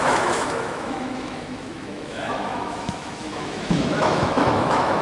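Indistinct voices and general noise in a large hall, with a sudden thump about three and a half seconds in.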